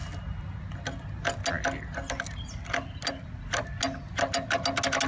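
Go-kart centrifugal clutch drum and chain sprocket being turned by hand, clicking unevenly, then in a fast run of clicks near the end. The owner says this clutch is all kinds of messed up.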